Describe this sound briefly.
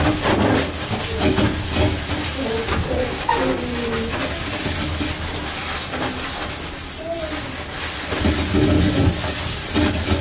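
Damp sponge with baking soda scrubbing built-up grease off a stainless steel stovetop, in quick repeated back-and-forth strokes.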